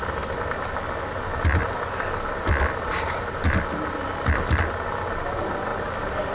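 Computer mouse clicks, five sharp clicks with a slight thud over about three seconds, the last two close together, while a new tool is chosen in the paint program. A steady low hum runs underneath.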